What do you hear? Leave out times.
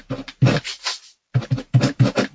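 Ballpoint pen writing.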